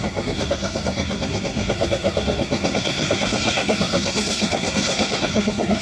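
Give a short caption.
Narrow-gauge steam train, first heard riding in its carriage with the wheels clacking over the rail joints.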